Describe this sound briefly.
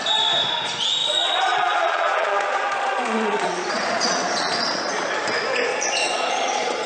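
Basketball game sound in a large, echoing gym: a ball bouncing on the hardwood court among voices and shouts.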